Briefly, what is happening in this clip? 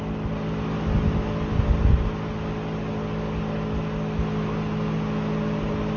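Steady indoor mechanical hum at several fixed pitches.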